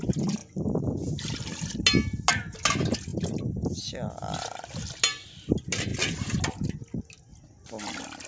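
Water poured from a steel cup into a large steel cooking pot, cupful after cupful, with occasional clinks of metal on metal as the pot is filled with water for the rice.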